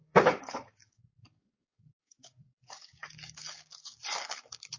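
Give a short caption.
Trading card packs and boxes being handled and torn open.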